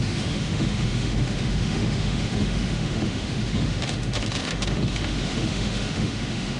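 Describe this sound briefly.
Heavy rain drumming on the roof and windshield of a 2011 Infiniti EX35, heard from inside the cabin over a low rumble of its tyres on the wet road.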